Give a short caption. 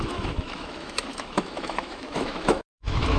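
Riding noise of a Mongoose Teocali e-mountain bike on a singletrack trail: steady wind on the microphone and tyre rumble.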